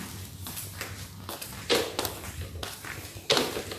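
Footsteps on a staircase: a few separate, quiet steps, the clearest about two seconds in and another near the end.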